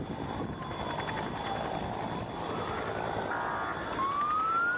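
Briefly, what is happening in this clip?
An emergency-vehicle siren wailing.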